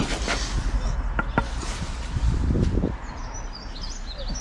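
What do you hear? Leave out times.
Steel brick trowel working mortar and bricks: scrapes of the blade and scattered sharp taps and knocks as a brick is set, over a steady low rumble.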